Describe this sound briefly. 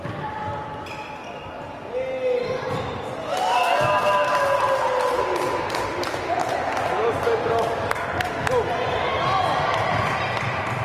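A handball bouncing on a wooden sports-hall floor, with children's voices shouting through much of it and the whole echoing in the large hall.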